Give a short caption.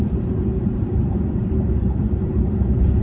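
Cabin noise of a Seibu Laview limited express train running along the line.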